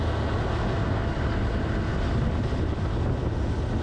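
A boat's motor running steadily under way: a loud, even low drone with rushing noise.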